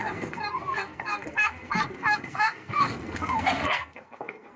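Domestic poultry, chickens and turkeys, calling as the flock comes out of the coop. A run of short repeated calls, about three a second, dies down about three and a half seconds in.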